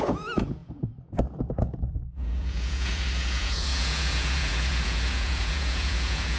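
A racing quadcopter's brushless motors and propellers, heard through the onboard camera: a few short throttle blips rising and falling in pitch. About two and a half seconds in, a steady, loud rushing noise with a low hum cuts in and holds.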